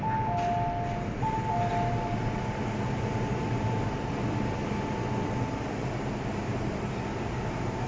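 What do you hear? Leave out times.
MTR M-train standing at an underground platform with a steady low rumble and hum.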